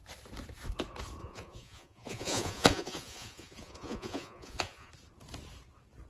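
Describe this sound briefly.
VHS tapes being handled: the cassette is slid into its cardboard sleeve and the cases are set down, with rustling and scraping and a few sharp clicks.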